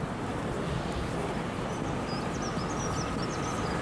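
Steady low outdoor background hum with small birds chirping faintly in the middle. From about two seconds in, a faint steady high whine builds slowly: the first sound of a Hamburg U-Bahn train approaching round the curve.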